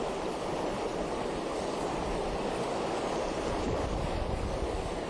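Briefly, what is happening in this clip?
Shallow mountain stream running over a rocky riffle: a steady wash of moving water.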